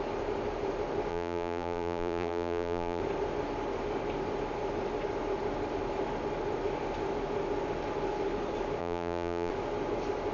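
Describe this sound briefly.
Kiha 11-100 diesel railcar at a standstill with its engine idling, heard from inside the car as a steady, even hum with no change in pitch.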